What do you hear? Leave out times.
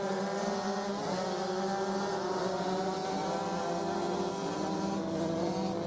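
Dirt bike engines revving hard, their pitch rising and falling as the bikes accelerate and change gear, with more than one engine note overlapping over a steady low drone.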